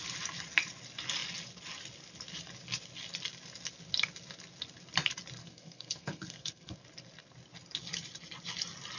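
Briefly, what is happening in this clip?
Spoonfuls of minced meat with corn sizzling in hot oil in a frying pan.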